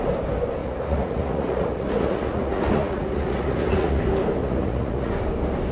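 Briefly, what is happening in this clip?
Subway train running.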